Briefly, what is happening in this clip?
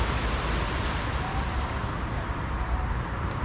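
Strong wind buffeting the microphone over breaking surf.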